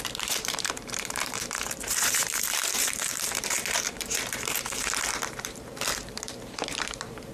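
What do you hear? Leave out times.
Sealed wrapper of an HP 61 tri-color ink cartridge being torn open and peeled off by hand: soft, dense crinkling and crackling.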